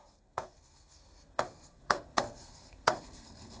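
A pen writing on a whiteboard screen: about five sharp taps as the tip lands at the start of strokes, with faint scraping between them as the words 'water pump' are written.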